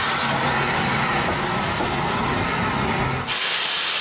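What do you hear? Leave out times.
Steam hissing steadily from standing steam locomotives.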